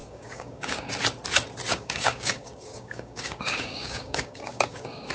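A deck of tarot cards being shuffled by hand, the cards slapping against each other in quick, uneven clicks.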